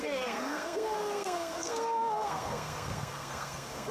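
Chatter of people at the railing, with high children's voices rising and falling in pitch; a low steady hum comes in over the last second or so.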